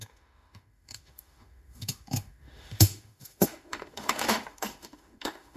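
Metal hand tools clicking and clinking as they are handled: a socket-bit extension in the hand, then chrome combination wrenches shifted in a plastic tool-case tray. A string of separate sharp clicks and knocks, busier in the second half.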